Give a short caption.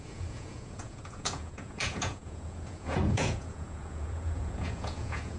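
Scattered small clicks and knocks of a hand fitting a clip onto a SharkBite push-fit water line connection at a shutoff valve under a sink.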